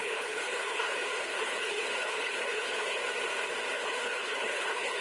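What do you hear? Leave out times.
Handheld hair dryer running steadily, blown on the forehead to dry a freezing spray-on wig glue until tacky.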